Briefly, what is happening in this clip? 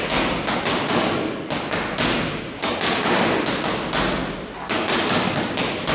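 Boxing gloves striking a heavy punching bag in fast series of several punches each, with short pauses between the series.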